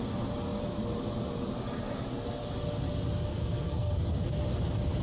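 Car wash air-dryer blowers running, a steady low rush of air heard from inside the car, growing louder about four seconds in.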